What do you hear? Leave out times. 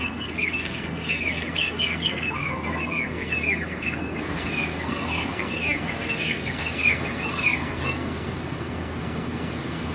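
Birds chirping and singing.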